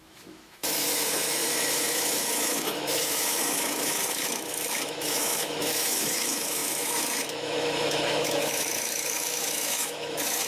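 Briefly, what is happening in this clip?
A gouge cutting a spinning silverberry blank on a JET JWL-1443 wood lathe: a continuous scraping, shaving noise over the lathe's steady hum.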